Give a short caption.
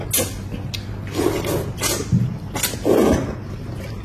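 Two people slurping and chewing noodles in irregular bursts.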